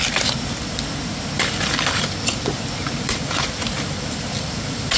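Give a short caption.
Metal blade of a hand hoe chopping into dry, stony soil.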